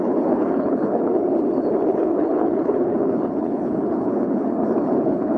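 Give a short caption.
Jet engines of a close formation of MiG-29 and Su-27 fighters flying past.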